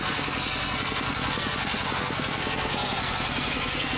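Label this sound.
table saw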